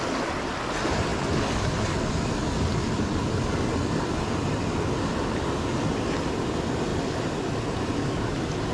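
Ocean surf breaking and washing around shoreline rocks, a steady rush of water, with wind buffeting the microphone.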